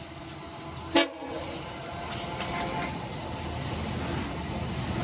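EMD F59PHI locomotive's 12-cylinder two-stroke 710 diesel working at full throttle (notch 8), a steady low drone growing louder as it approaches. About half a second in, a brief, loud sharp sound cuts through it.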